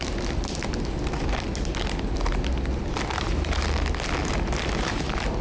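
Plastic sticker packet crinkling and crackling as fingers rummage through it, a dense run of irregular sharp crackles.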